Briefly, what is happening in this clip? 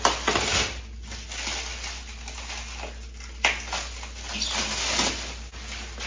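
Clear plastic wrap being cut with scissors and pulled off a machine, crinkling and rustling in irregular bursts.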